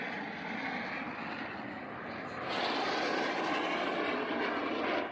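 Roar of a formation of aerobatic display jets flying over, trailing smoke. It jumps louder about halfway through and drops off suddenly near the end.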